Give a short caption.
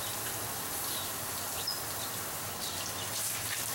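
Water spraying from a garden hose onto succulent leaves and soil, a steady spray throughout, with a small bird chirping now and then.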